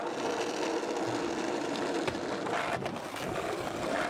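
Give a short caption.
Skateboard wheels rolling on asphalt with a steady rumble, broken by knocks and clacks of the board.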